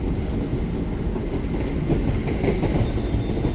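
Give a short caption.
B train of R68-series subway cars rolling past with a heavy low rumble and wheel clatter over the rails.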